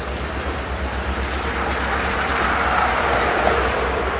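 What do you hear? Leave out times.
A long freight train rolling steadily past: a continuous rumble of cars on the rails.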